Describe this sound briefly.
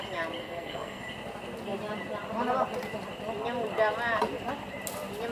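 Indistinct voices of people talking quietly, over a steady high-pitched hum in the background.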